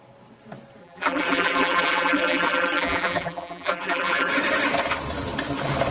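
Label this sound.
fuel pump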